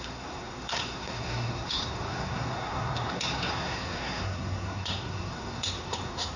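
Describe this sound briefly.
Teflon thread-seal tape being pulled off and wrapped by hand around the threads of a small fitting: faint crinkling with a scatter of sharp little clicks.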